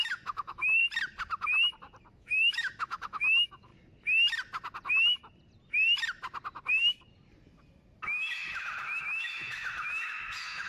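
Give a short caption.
Grey francolin calling.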